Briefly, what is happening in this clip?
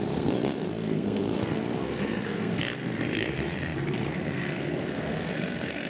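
Several racing quad (ATV) engines running together, revving up and down as they climb and race. Their pitch keeps rising and falling and the sound never lets up.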